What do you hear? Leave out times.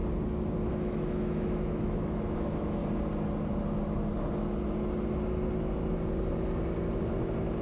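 Alfa Romeo Spider's twin-cam four-cylinder engine running at a steady cruise, with a nearly constant engine note over road and wind noise, heard from inside the car.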